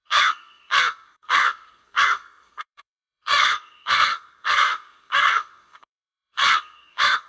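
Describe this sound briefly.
A crow cawing.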